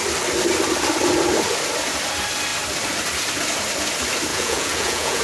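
Steady rushing and splashing of water in a shallow tank crowded with swamp eels.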